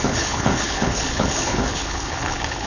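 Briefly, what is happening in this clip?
Metal wire whisk stirring a thick roux of butter, flour and a little beef broth in a stone-coated saucepan, the paste sizzling.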